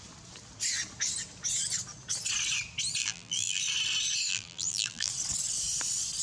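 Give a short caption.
Young long-tailed macaque screaming in fear.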